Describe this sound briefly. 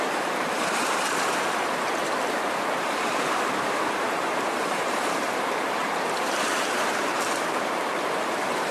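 Ocean surf.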